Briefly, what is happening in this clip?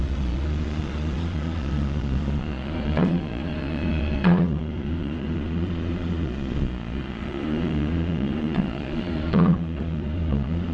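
Komatsu PW98MR-6 wheeled excavator's diesel engine running steadily while the boom slews and the bucket is tilted.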